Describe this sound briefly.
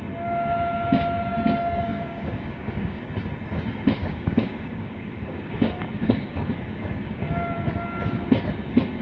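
LHB passenger coaches of an express train rolling past at speed, their wheels beating a steady clickety-clack over the rail joints.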